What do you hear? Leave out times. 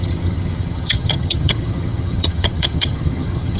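Insects chirring steadily, with four quick bursts of four or five sharp, high clicks.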